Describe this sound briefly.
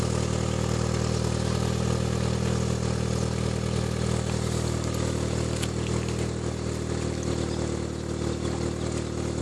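Exhaust of a 1993 Mitsubishi Colt 1.3 four-cylinder engine, heard at the tip of its aftermarket Mugen-style sport muffler.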